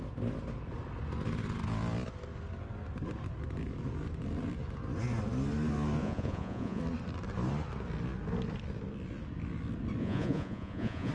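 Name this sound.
dirt bike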